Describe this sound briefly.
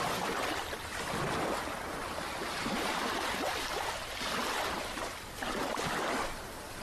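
Ocean waves washing in over a shallow shore.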